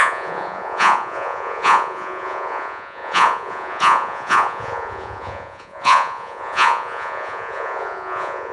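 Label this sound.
dog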